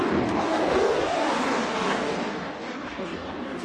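Jet noise from an F-22 Raptor's two afterburning turbofans on a high-speed pass, a loud rushing that slowly dies away over the last second or so.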